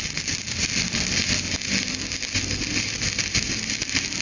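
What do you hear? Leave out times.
Stick (arc) welding on angle iron: the electrode's arc crackles and sizzles steadily as a bead is run along the corner joint.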